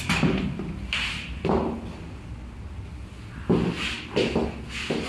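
Footsteps with a few sharp knocks and clicks, irregular and grouped in two bursts, as someone moves about a bare room.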